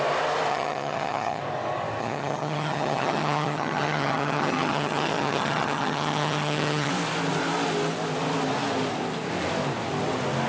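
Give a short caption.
A pack of semi late model dirt-track race cars at racing speed, their V8 engines running loud and steady, pitch rising and falling as the cars go past.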